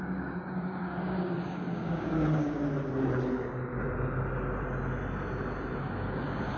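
Heavy trucks passing close by on a road: diesel engine drone and tyre noise, with the engine pitch dropping as one goes past about two and a half seconds in, then another truck running past near the end.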